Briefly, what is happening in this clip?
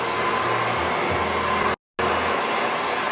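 Handheld hair dryer blowing steadily through hair: an even rush of air with a faint high whine.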